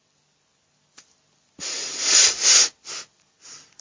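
A person breathing hard through the nose close to the microphone. One long noisy breath about two seconds in swells twice, then two short sniffs follow.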